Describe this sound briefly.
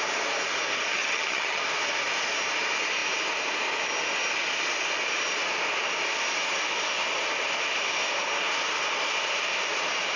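Boeing 737's twin CFM56 jet engines running at taxi idle as the airliner rolls slowly in: a steady rushing whine with a faint thin high tone over it, unchanging in level.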